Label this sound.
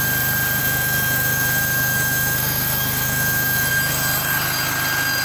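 standby generator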